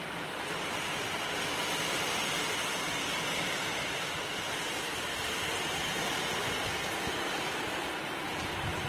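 Heavy rain pouring down steadily on trees and bare ground, a constant hiss with no let-up.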